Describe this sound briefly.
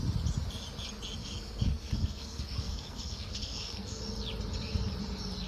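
Birds chirping and insects calling in the surrounding vegetation: short high chirps repeating throughout.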